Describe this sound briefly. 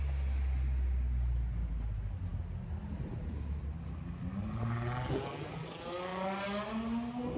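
Street traffic.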